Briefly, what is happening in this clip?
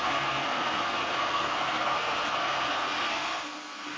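Oxy-fuel cutting torch on a CNC gas profile cutter burning through steel plate: a steady hiss of the gas jet.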